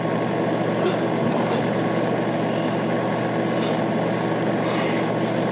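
Steady droning hum with a few faint knocks, the clearest about one and a half seconds in.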